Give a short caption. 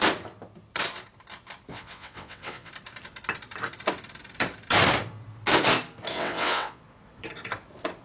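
Hand hammer striking steel parts.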